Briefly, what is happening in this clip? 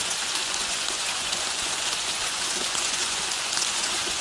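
Steady rainfall: an even hiss, with scattered sharp ticks of single drops striking.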